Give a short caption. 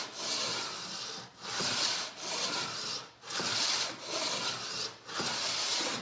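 Record 044 plough plane cutting a quarter-inch groove in a board: rasping strokes of the iron shaving the wood.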